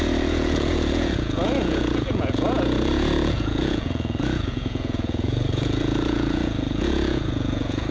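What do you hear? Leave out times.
Husqvarna dirt bike engine, loud and close, revving up and down continuously as the rider works the throttle over rough, rooty single track.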